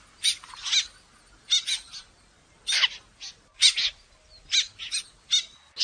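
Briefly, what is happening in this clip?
Snipe calls from a bird-lure recording.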